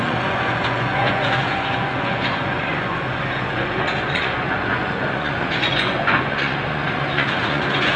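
An engine running steadily under a bed of outdoor noise, with scattered knocks and metallic clatter from the work, one louder knock about five and a half seconds in.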